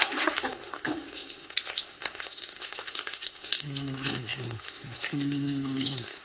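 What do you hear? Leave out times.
Egg frying in oil in a wok, crackling and spitting steadily.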